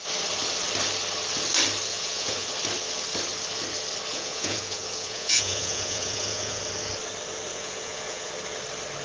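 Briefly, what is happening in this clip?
Onions, tomatoes and whole spices sizzling in hot oil and ghee in an aluminium pressure cooker as they are stirred with a metal slotted ladle.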